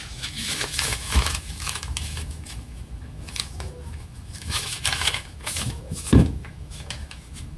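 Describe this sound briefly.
Paper pages of a journal signature being handled and leafed through: soft rustling with small scattered clicks, and one sharp knock late on.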